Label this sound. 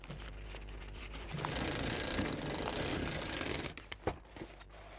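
sewing machine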